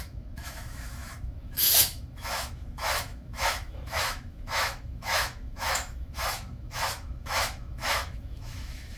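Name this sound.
grooming brush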